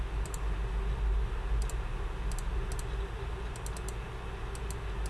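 Computer keyboard keys clicking at an irregular pace, often two or three strokes close together, as a calculator expression is typed in. A steady low hum runs underneath.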